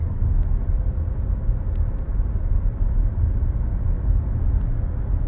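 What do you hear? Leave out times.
Steady low road and engine rumble inside a moving car's cabin.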